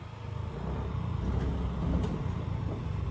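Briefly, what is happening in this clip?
Motorcycles riding along a busy street.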